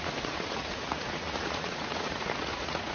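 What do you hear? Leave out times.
Steady rain falling, an even dense patter that doesn't let up.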